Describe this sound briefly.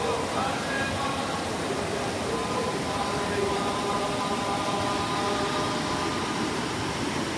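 Mountain stream rushing steadily over boulders and small cascades, with faint voices of people in the background.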